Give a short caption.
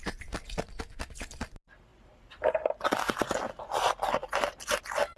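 Close-up crunching and chewing of thin sheets of frozen Tartary buckwheat ice, a dense run of sharp cracks and crackles.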